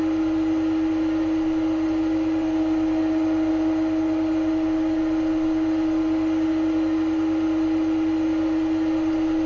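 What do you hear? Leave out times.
Simulated CNC lathe running a turning program in a lathe-simulator app: a steady hum at one unchanging pitch from the virtual spindle and machine.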